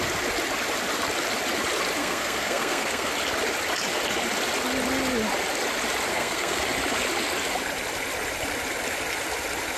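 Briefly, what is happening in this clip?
Shallow stream rushing over rocks: steady burbling water throughout.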